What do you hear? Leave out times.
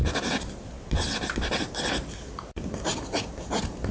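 Nataraj blue ballpoint pen drawing on paper: quick, irregular scratchy strokes in runs.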